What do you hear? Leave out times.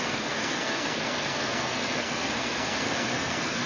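Heavy rain falling steadily on corrugated zinc roof sheets: a dense, even hiss.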